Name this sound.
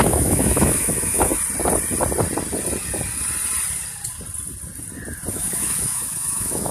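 wind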